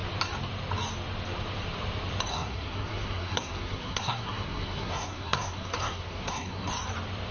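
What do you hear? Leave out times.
Kitchen utensils clinking and tapping now and then as fried gram-flour and chilli fritters are taken out into a bowl, over a steady low hum.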